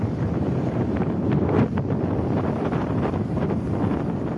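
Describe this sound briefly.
Steady wind rushing and buffeting over the microphone while riding on a moving motorcycle.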